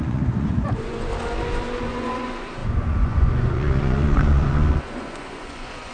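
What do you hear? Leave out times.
Golf cart riding across the paddock: a low rumble of the ride and wind on the microphone, which drops away and comes back abruptly several times.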